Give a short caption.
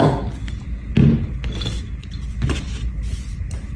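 Irregular clinks, clicks and light knocks of small metal parts being handled and fitted together during hand assembly of a Steambow AR-6 Stinger II metal crossbow magazine.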